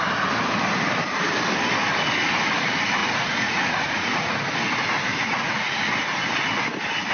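ICE high-speed train passing close by at speed, a steady rushing noise from its power car and coaches.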